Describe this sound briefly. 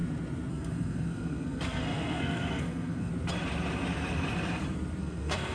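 A large Poreba gap-bed engine lathe humming steadily while its saddle is run on rapid traverse in short bursts.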